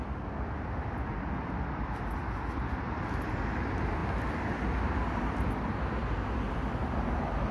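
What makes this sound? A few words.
traffic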